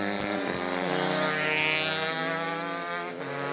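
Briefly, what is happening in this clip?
Small racing motorcycles, a Yamaha Jupiter four-stroke against a two-stroke, revving hard and accelerating, the engine pitch climbing and falling again and again through the gears.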